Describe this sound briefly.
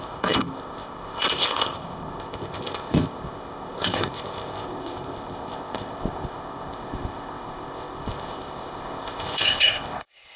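A few scattered light clinks and knocks from cookware and utensils being handled, over a steady low background hum.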